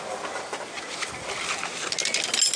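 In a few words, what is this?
camp table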